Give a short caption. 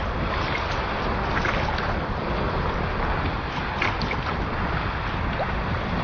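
Wind of about force 3–4 buffeting the microphone with a steady low rumble.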